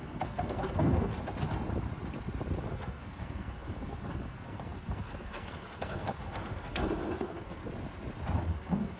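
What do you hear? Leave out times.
Heil MultiTask automated side-loader garbage truck working carts at the curb: its engine running steadily, with repeated loud knocks and clatter as the arm grabs, lifts and dumps the carts.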